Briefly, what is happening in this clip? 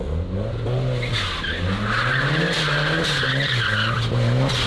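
Car drifting in circles on wet asphalt: the engine revs hard, its pitch swinging up and down.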